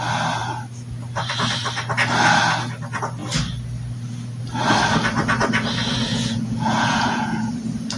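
Coin scraping the scratch-off coating of a lottery ticket in short repeated strokes, with a pause of a second or so in the middle, over a faint steady low hum.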